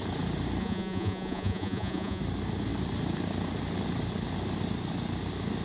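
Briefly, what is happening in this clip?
Boeing B-17G Flying Fortress's Wright R-1820 Cyclone nine-cylinder radial engines idling steadily, a loud, low propeller drone that holds even with no revving.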